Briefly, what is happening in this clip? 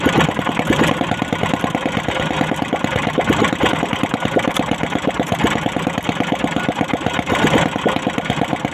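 Small boat engine idling with a steady, rapid, even pulse.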